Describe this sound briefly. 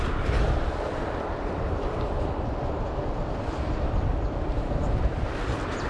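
Steady rush of wind on the action camera's microphone and mountain-bike tyres rolling on asphalt while riding, with a fluctuating low rumble underneath.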